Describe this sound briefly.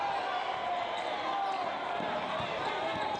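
Live basketball game sound in a school gym: crowd voices and shouting, with sharp thuds of the ball bouncing on the hardwood court now and then.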